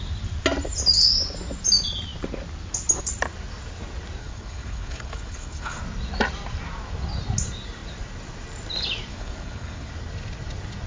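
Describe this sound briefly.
Birds calling in short, high notes at intervals, with scattered light clicks and knocks.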